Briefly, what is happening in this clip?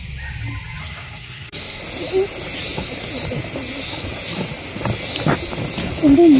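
Forest ambience with a steady, high insect buzz.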